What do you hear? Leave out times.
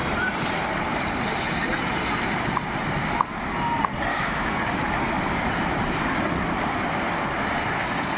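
Steady, loud roar of a landslide, earth and debris rushing down a hillside.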